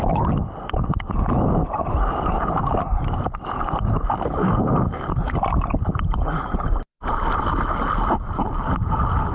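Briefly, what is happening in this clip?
Water splashing and gurgling right against a GoPro action camera as a surfer paddles a surfboard by hand through whitewater, the camera dipping underwater at times.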